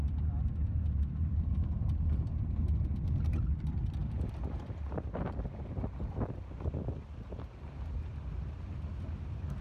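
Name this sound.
vehicle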